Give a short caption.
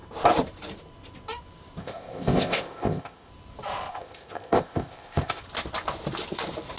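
Hard plastic card holders and box packaging handled on a tabletop.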